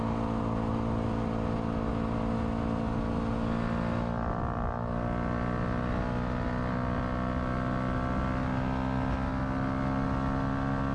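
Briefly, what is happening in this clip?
Yamaha MT-125's single-cylinder four-stroke engine running hard under full throttle, with wind rushing over the microphone.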